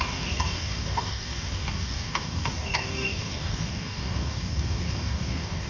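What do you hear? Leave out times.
Metal spatula tapping and scraping on a large flat tawa while tomatoes are stirred in oil.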